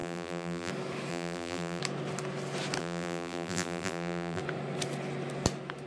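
Small metal pick scraping and ticking against a CR2016 coin-cell battery, its retaining spring and the plastic key-fob housing while levering the battery out, with a sharper click near the end as the battery comes free. A steady low hum runs underneath.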